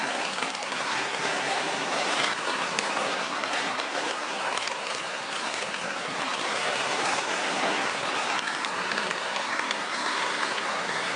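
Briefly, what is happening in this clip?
Strings of Chinese firecrackers going off in a dense, continuous crackle.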